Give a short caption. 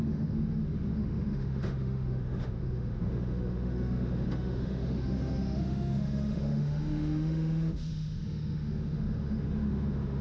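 Mazda RX-7's rotary engine accelerating hard.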